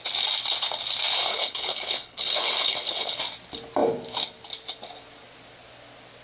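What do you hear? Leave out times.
Plastic wrapper being torn and crinkled off a stack of Topps baseball cards, in irregular bursts.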